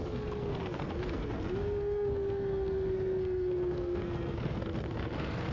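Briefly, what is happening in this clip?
Road-racing motorcycle engine running hard at high revs, heard from an onboard camera with heavy wind rush over the microphone.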